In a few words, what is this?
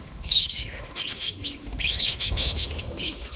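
budgerigar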